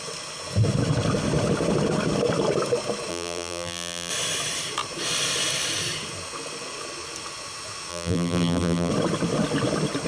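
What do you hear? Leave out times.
Scuba diver breathing through a regulator underwater.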